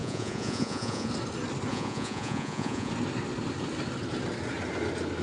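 Kubota DC-105 rice combine harvester running steadily close by as it cuts lodged, flattened rice.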